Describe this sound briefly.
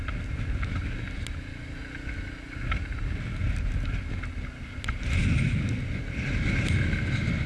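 Quad bike (ATV) engine running as it rides over snowy hill ground, with wind buffeting the microphone.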